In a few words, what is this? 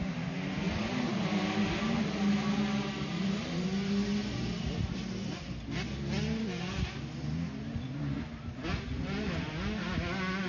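dirt bike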